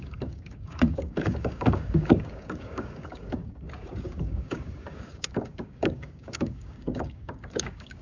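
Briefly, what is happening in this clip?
A plastic sit-on-top kayak being paddled: paddle blades dipping and splashing, water dripping off them, with many small irregular clicks and knocks.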